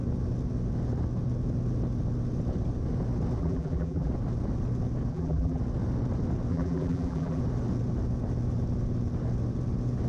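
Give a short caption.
Motorcycle engine running at a steady cruising speed, a constant low drone that holds its pitch, mixed with a steady rushing noise of wind and road.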